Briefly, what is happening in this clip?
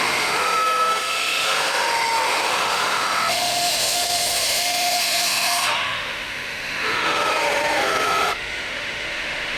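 Electric bench planer (jointer) cutting hardwood boards: a loud, dense whirring rasp with a whine while a board is pushed across the blades.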